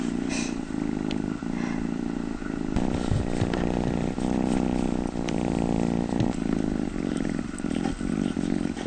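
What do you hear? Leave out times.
Golden British Shorthair kitten purring steadily as she is stroked, a continuous low rumble.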